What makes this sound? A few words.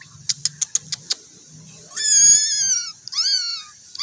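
cat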